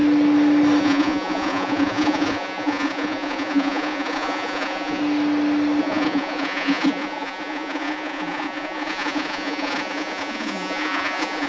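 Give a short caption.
Vacuum machine running steadily.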